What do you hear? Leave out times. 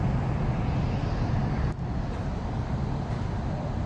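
Steady low rumbling background noise with a hiss.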